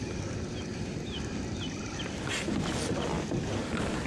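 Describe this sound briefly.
Wind on the microphone and water lapping against a plastic kayak.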